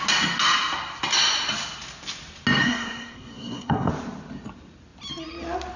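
Ceramic plates clinking and knocking as they are lifted out of a wicker basket and set down on a wooden table: five sharp, ringing clinks. About a second and a half later a kitten mews briefly.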